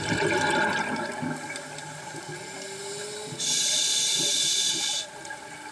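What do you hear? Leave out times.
Scuba regulator breathing heard underwater.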